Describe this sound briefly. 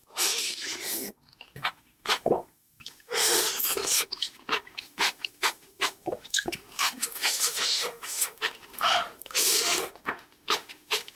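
Close-miked mukbang eating sounds: a person slurping kalguksu noodles and soup and chewing noodles and a dumpling, with a steady run of wet chewing and biting noises and a few longer slurps.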